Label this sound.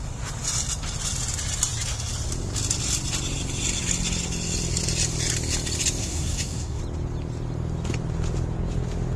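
rake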